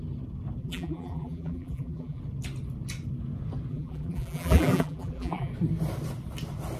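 Close-up eating sounds from a seafood boil meal: wet chewing and smacking with scattered small clicks, and a louder rushing sound lasting about half a second about four and a half seconds in.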